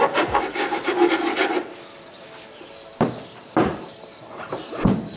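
Hand file rasping back and forth on the edge of a glider canopy frame, about four quick strokes a second, widening a cutout for a Rögerhaken; the filing stops about one and a half seconds in. A few sharp knocks follow in the second half.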